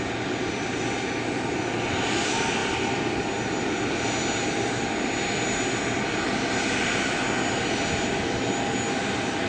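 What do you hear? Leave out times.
Cessna 680A Citation Latitude's twin Pratt & Whitney Canada PW306D1 turbofans running at taxi power: a steady jet rush with a high whine held on one pitch.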